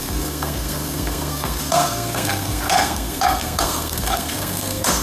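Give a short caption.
Chopped green onions sizzling in oil in a hot nonstick wok.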